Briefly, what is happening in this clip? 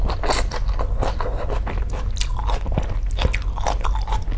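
Close-up chewing and crunching of rice vermicelli with raw lettuce and bean sprouts, with wet mouth clicks.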